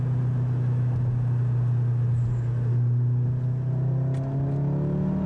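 APR Stage 2 tuned Volkswagen's turbocharged engine heard from inside the cabin, droning steadily at cruise. About three and a half seconds in, the revs start to climb steadily as the car accelerates.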